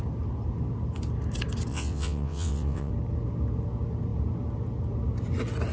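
A stiff printed card being handled: short rustles and scrapes as it is turned over in the hand, a cluster in the first half and again near the end as it is set down, over a steady low hum.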